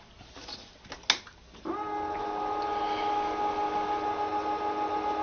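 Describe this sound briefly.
Glowforge laser cutter being switched on.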